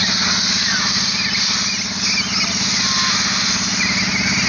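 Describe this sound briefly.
Compressed air hissing through the nozzle of an air hose as it blows dust out of a large cylindrical air filter element. The hiss rises and falls as the nozzle moves over the filter, over a steady engine drone.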